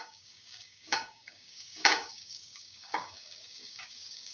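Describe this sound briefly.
Spatula scraping and knocking against a nonstick frying pan as a bitter gourd, tomato and fenugreek leaf stir-fry is mixed, over a steady sizzle of frying.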